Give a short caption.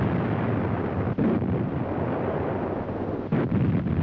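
Naval guns firing in a sea battle.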